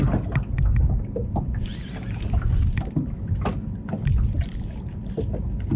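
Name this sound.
water lapping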